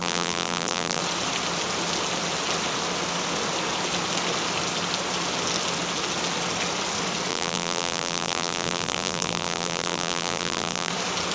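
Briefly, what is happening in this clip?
Steady rain: an even hiss of falling drops on a surface, with a low steady tone underneath.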